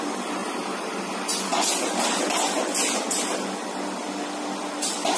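Automatic partition assembling machine for corrugated-board box dividers running: a steady hum under runs of short, sharp mechanical strokes, a few in quick succession about one and a half seconds in and again near the end.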